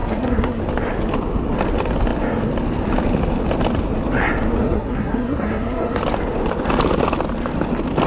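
Mountain bike rolling fast along a gravel path: continuous tyre noise and wind rumbling on the microphone, with frequent small clicks and rattles from stones and the bike.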